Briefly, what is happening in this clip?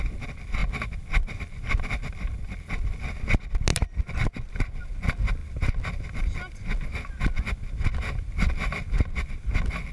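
Wind rumbling over a rider-worn camera's microphone as a horse canters across a sand arena.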